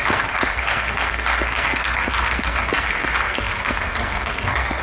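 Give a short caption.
Audience applauding a curtain call.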